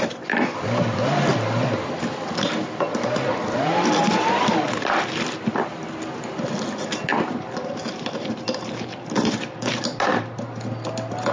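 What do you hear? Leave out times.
Irregular metallic clinks and knocks of hand tools on a three-phase electric motor's stator while the burnt copper winding is removed.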